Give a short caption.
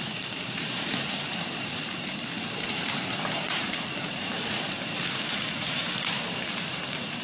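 Wildfire burning through dry pine-woods underbrush: a steady crackling hiss with sharp pops now and then.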